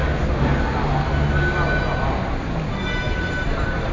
Outside the station, Hot weather, Traffic Sound